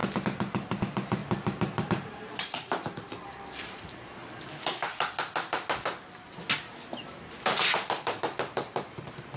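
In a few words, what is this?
clicking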